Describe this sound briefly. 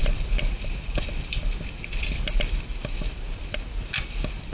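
Mountain bike rattling and knocking over a rough dirt singletrack, heard through the mounted SJ1000 action camera.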